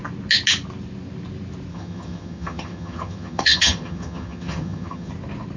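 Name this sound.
clicker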